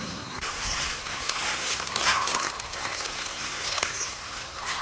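Footsteps and rustling through grass and vegetation, with a few short, high bird chirps over the top.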